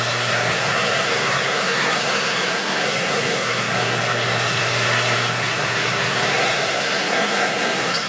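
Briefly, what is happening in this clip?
Craftsman 12-inch radial arm saw running steadily while wooden hive-frame top bars are fed through it to cut rabbets on their ends.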